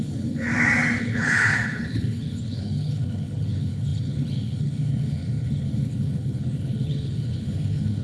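A crow cawing twice in quick succession about half a second in, harsh calls over a steady low background hum.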